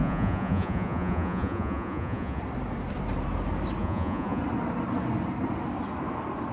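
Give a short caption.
A car passing by.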